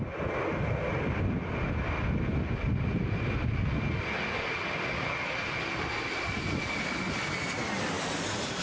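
Jet airliner's engines on landing approach: a steady high whine over a rumble, the whine dipping slightly in pitch near the end. Gusts of wind buffet the microphone during the first half.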